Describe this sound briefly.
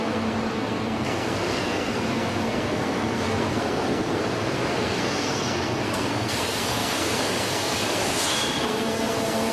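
Steady car-factory machinery noise.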